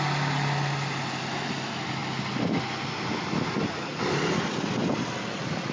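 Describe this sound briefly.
Tow truck engines running in a slow procession.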